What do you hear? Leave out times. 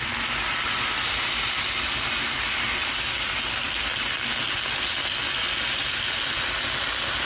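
Smash-burger patties of ground beef and sliced onion sizzling steadily on a hot Blackstone flat-top griddle as they are pressed flat.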